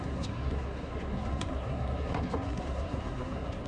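Coolant trickling steadily from a radiator drain petcock into a pan, with a few light metallic clicks from a wrench on a bolt, the loudest just past the middle.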